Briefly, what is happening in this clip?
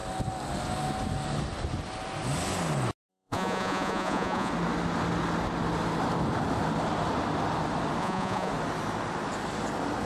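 Road traffic: cars passing on a street.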